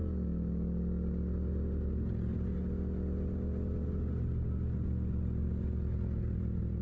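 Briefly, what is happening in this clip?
Yamaha MT-07 (FZ-07) 689 cc parallel-twin engine and exhaust under way, heard raw from the rider's position without wind noise. Its note climbs under throttle and drops suddenly several times as the throttle is rolled off or a gear is changed.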